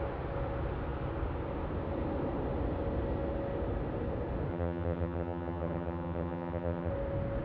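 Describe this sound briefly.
Airbus A350-900's Rolls-Royce Trent XWB turbofans running at low taxi thrust as the airliner rolls slowly along the taxiway: a steady jet rumble with a constant whine over it.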